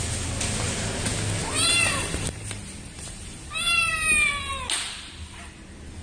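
Young kitten meowing twice: a short meow that rises and falls about two seconds in, then a longer, louder meow about four seconds in.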